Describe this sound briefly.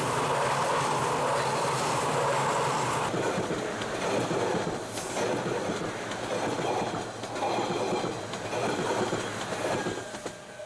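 Shinkansen bullet train approaching and passing close by at speed.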